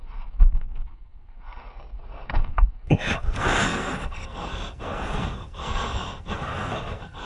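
A man panting hard, about two breaths a second, from the exertion of acrobatic moves. In the first few seconds there is only a low rumble and a few bumps on the camera's microphone; the hard breathing starts about three seconds in.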